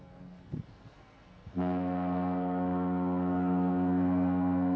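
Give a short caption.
Cruise ship Mein Schiff 3's horn blowing.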